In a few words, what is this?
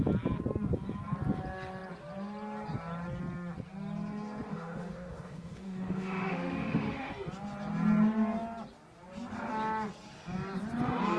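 cattle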